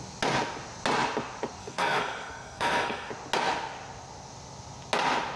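Rubber mallet striking the housing of a Giraffe Tools Grandfalls G20 pressure washer hose reel: six sharp knocks about a second apart, the last after a longer pause. The blows knock the unit's half-inch lag bolts down into the tight slots of its wall bracket.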